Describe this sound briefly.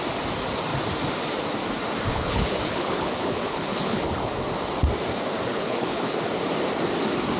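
Small waterfall splashing steadily into a rock pool, an even rush of falling water.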